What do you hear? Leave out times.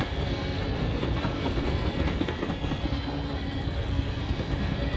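BNSF covered hopper cars of a grain train rolling steadily past: continuous rumble of steel wheels on rail with clickety-clack over the joints, and a few steady ringing tones over the noise.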